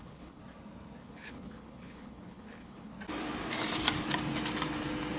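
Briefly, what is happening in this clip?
Hammer tapping a steel punch held on a die-cast Matchbox toy truck.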